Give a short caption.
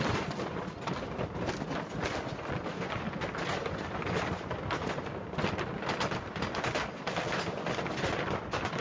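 Wooden deck planks of a suspension bridge clattering under a car's tyres as it drives across, a fast, irregular run of knocks and clicks that sounds like typing on a keyboard.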